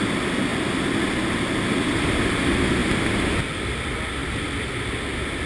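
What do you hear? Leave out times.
Steady noise of a C-130 Hercules's turboprop engines in flight, with air rushing into the cargo hold through the open rear ramp.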